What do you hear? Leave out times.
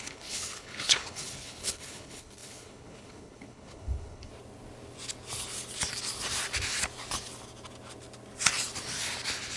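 Paper pages of a MUJI weekly notebook being turned by hand: several spells of soft rustling, with a few crisp flicks as pages snap over.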